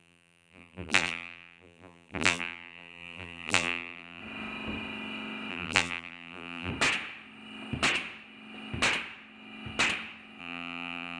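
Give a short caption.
Pneumatic coil nailer firing nails into plywood loft flooring.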